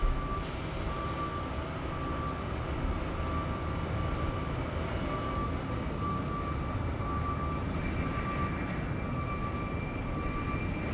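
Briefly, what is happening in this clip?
Twin jet engines of a UPS Airbus A300 freighter at takeoff power on its takeoff roll: a steady, continuous jet rush.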